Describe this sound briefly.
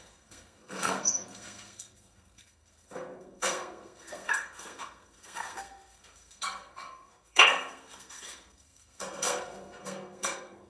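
Hatchet blows splitting kindling on a wooden chopping block.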